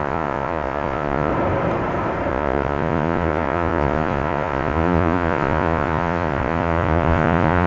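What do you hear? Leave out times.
An Airbus A330-300's Rolls-Royce Trent 700 turbofans heard from the ground as the airliner passes low on approach with gear down.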